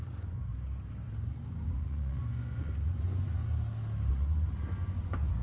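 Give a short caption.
Toyota Tacoma pickup's engine running at low revs as the truck crawls over boulders in low crawl gearing (a Marlin Crawler 4.70 crawl box).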